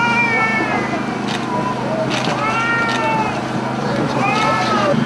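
Three faint animal calls about two seconds apart, each lasting under a second and rising then falling in pitch.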